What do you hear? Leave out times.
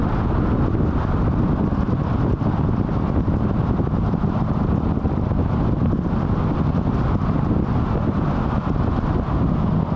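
Steady rush of wind on the microphone mixed with the road and tyre noise of a vehicle cruising along an expressway.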